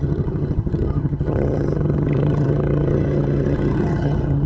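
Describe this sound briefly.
Dirt bike engine running hard as the bike is ridden over a rough dirt track, its pitch rising and falling with the throttle.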